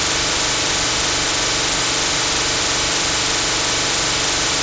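Steady, even static hiss like white noise, with no separate clicks or knocks in it.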